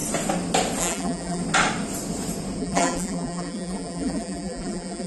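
Three sharp clicks about a second apart, from containers being handled on a kitchen counter, over a steady background hiss.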